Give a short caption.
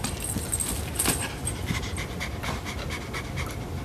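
A domestic cat panting.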